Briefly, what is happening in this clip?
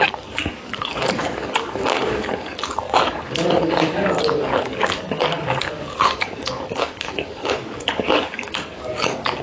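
A person eating a mutton curry meal close to the microphone.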